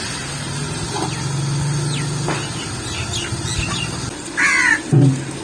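A crow caws once near the end, followed at once by a brief, louder low sound. A faint low hum runs under the first few seconds.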